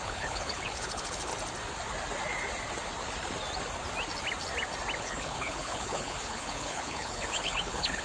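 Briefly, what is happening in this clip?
Shallow stream running steadily over a pebbly bed, with small birds chirping now and then.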